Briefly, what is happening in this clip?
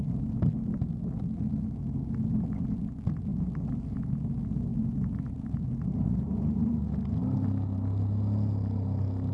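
Jet ski engine running steadily through choppy water, with frequent small knocks and splashes from the hull hitting the chop.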